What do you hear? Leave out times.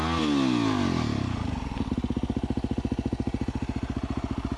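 An engine running and revved up and down again and again.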